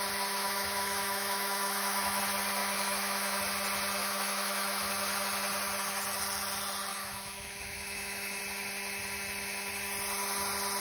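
A power tool's motor running steadily with a rasping scrub over its hum, easing briefly about seven seconds in; likely cast iron cookware being stripped to bare metal.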